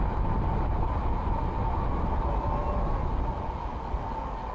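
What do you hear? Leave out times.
Wind rushing over the microphone and tyre rumble from a road bike descending at speed, fairly even throughout, with a thin steady whine underneath.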